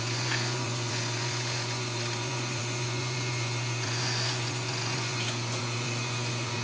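Steady low electrical hum, like mains hum, with a few faint ticks.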